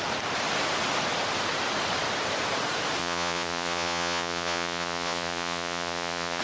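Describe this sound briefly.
Laughing Falls pouring and the whitewater creek below it rushing over rocks: a steady, even rush of water.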